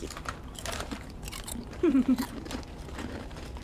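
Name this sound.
chip crunching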